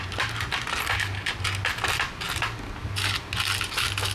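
Small metal hardware (screws, nuts and E-clips) clinking and rattling in a plastic compartmented parts tray as fingers rifle through it: a quick, irregular run of light clicks and jingles.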